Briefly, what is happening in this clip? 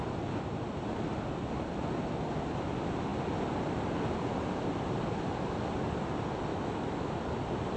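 Steady rush of wind over an action camera's microphone at about 60 mph. It is a constant noise with no engine note standing out.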